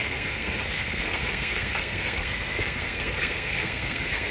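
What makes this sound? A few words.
insects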